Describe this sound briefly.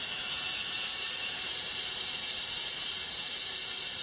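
Vertical band-knife foam cutting machine running and slicing a block of foam, a steady high-pitched hiss that stays unchanged throughout.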